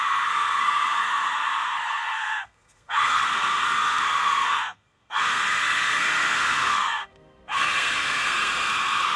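Aztec death whistle, a skull-shaped whistle, blown in four long blasts of about two to three seconds each with short breaths between. It makes a high-pitched, rasping shriek that sounds like a human scream.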